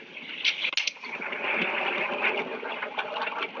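Steady rushing noise from the soundtrack of a handheld video shot on a ski slope, the kind that wind on the microphone makes. It swells about a second in, just after a sharp click.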